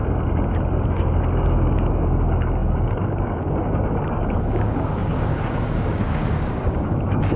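Floodwater rushing in a strong current down a street, a steady loud roar of moving water with wind buffeting the microphone.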